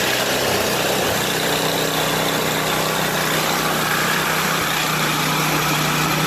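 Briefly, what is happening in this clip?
Hand-held Revlon hair dryer running continuously, a steady rush of blown air with a low motor hum, its nozzle held close against an ice-glazed truck door.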